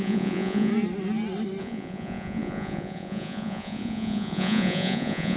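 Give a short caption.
Motocross dirt bike engines revving up and down as the bikes ride the track, their pitch rising and falling.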